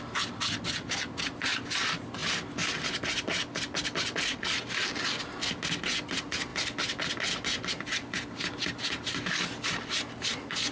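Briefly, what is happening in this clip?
A plastic spoon stirring and scraping a damp, crumbly cookie mix around a small plastic bowl in quick, repeated strokes; faint. The mix is still crumbly and not yet clinging together.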